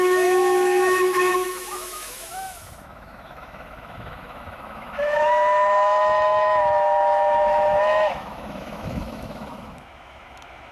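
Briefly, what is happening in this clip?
Several steam locomotive whistles in turn.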